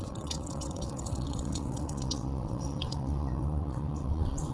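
Rainwater dripping, with scattered small drops tapping irregularly over a steady low background.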